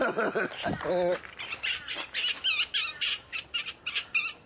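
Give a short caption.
Rapid, high-pitched squawking and chattering calls of bats during mating, the female resisting the male.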